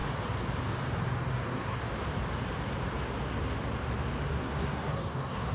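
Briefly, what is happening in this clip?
Steady rush and splash of water from a large fountain's tall central spray and smaller jets falling into its basin.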